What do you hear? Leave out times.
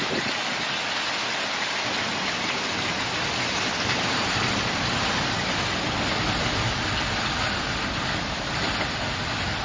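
Typhoon storm: wind-driven heavy rain and gusting wind in a steady rush of noise.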